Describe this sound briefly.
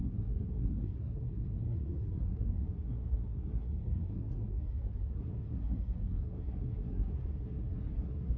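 Car driving along a wet road, heard from inside the cabin: a steady low rumble of engine and tyres.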